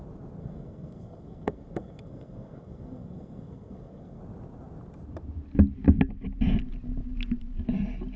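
Wind and water lapping around a fishing kayak, with two sharp clicks. About six seconds in come loud knocks and splashing as the GoPro dome housing goes into the water at the surface, with water sloshing against it.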